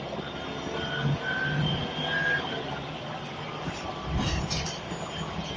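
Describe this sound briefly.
Scania L94UB single-deck bus heard from inside the saloon, its engine running with a steady low rumble.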